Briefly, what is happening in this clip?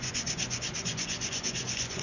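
240-grit sandpaper rubbed by hand over a plastic scale-model fuselage, in quick, even back-and-forth strokes, smoothing the joint with a clear resin part.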